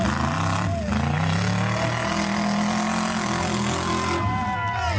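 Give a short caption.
Several demolition-derby pickup truck engines running and revving together, their pitch repeatedly rising and falling.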